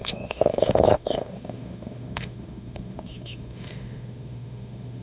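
Five-month-old F1 Savannah kitten purring steadily, a low continuous rumble. About half a second in, a short burst of rustling and bumping close to the microphone as the kitten moves about.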